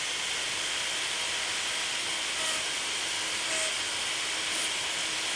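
Hairdryer fitted with a 3D-printed two-bladed fan running: a steady blowing hiss with a whine in it, coming up to speed at the start. Three short, sharper hisses about a second apart are brake cleaner sprayed into the hot air. It burns as flame with no bang.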